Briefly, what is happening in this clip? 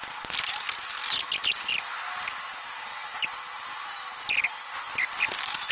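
Soldering a wire joint with an electric soldering gun.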